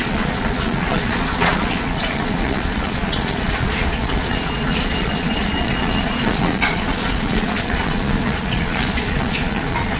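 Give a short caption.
Steady rush of water running from a kitchen tap, with a few light knocks now and then.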